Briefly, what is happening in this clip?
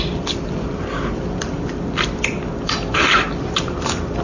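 Close-miked eating of crab leg meat: chewing, with scattered short clicks and smacks.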